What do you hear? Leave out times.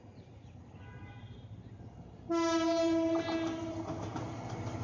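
GT18LA2 diesel-electric locomotive hauling a freight train past.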